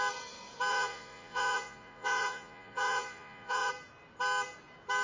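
Car alarm sounding the car's horn in short, evenly spaced honks, about three every two seconds, eight in all.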